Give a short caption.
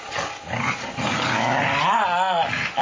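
Dogs play-fighting: a Samoyed and a poodle cross growling at each other with scuffling.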